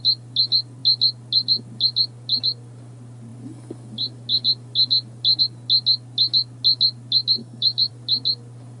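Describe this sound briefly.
Great tit singing.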